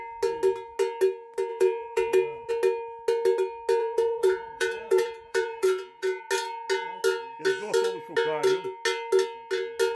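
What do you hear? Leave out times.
Large metal cattle bell (chocalho) with its clapper, shaken by hand in a steady rhythm.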